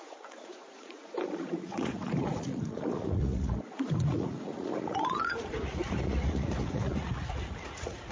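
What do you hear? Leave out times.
Wind buffeting the microphone in gusts on a small boat in a choppy sea, with water moving around the hull.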